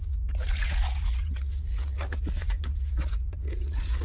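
Liquid poured and sloshing from a large plastic bottle into a plastic jug, a faint trickle with light plastic handling clicks, over a steady low hum.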